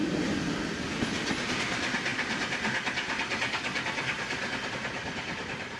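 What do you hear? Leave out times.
Steam tank locomotive No. 1054, an 0-6-2 Coal Tank, drawing a train of coaches past.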